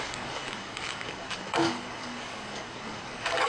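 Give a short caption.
A hammer driving nails into wooden boards: about seven quick strikes.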